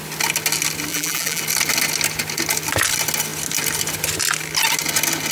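Light scattered clicks, scrapes and rustles of a screwdriver and a power cable being handled and fastened inside a plastic overhead-projector housing, with one sharper click about halfway through. A faint steady hum lies underneath.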